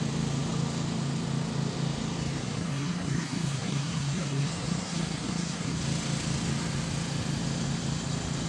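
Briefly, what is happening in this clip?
Riding lawn mower engines running steadily as the mowers race over a dirt track, a continuous engine drone that holds loud throughout.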